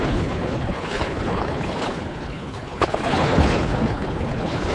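Ocean surf washing up and running back over the beach, with wind buffeting the microphone. A sharp click about two and a half seconds in.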